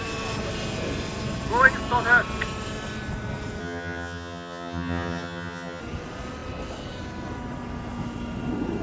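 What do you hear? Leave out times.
Radio-controlled model helicopter's small glow engine and rotors running in flight, the pitch slowly rising and falling as it manoeuvres. A few brief, sharp, high-pitched sounds stand out above it.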